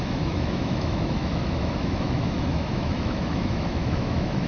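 Steady rush of turbulent water pouring out below a dam spillway, an even, unbroken wash of noise.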